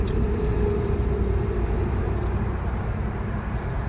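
Steady low background rumble with a faint droning hum that fades out about two seconds in, and a few faint clicks.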